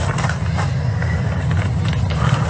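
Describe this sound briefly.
Domestic cat purring, a steady low rumble, with soft rustling over it.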